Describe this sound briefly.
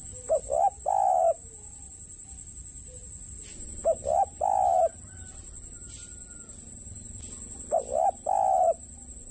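Spotted dove (tekukur) cooing.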